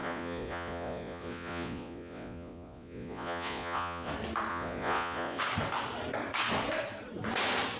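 Table tennis rally: the celluloid ball clicks in quick alternation off the paddles and the table, starting about halfway through, with the sharpest, loudest hit near the end.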